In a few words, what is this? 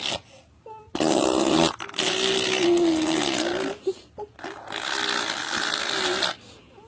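baby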